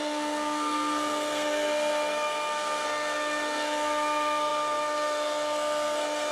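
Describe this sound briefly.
HTM1325 CNC router spindle motor running at speed, a steady high whine.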